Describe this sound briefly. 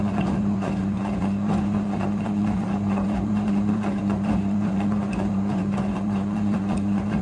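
Midea front-loading washing machine turning its drum during the rinse: a steady motor hum with water and clothes sloshing.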